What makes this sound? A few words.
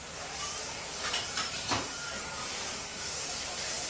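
lever frame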